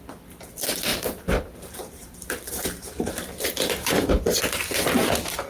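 Small cardboard product box and its packaging being handled and worked open: irregular crinkling and tearing rustles with sharp crackles, starting about half a second in.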